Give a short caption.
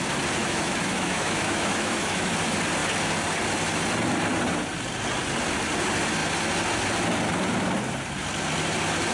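Truck-mounted Pezzolato PTH 1200/820 drum wood chipper, driven by the truck's MAN 480 hp engine, running under load while chipping logs. A steady engine note lies under the dense noise of wood being chipped and chips blown out of the spout.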